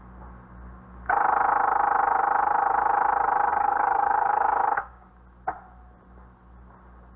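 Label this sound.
telephone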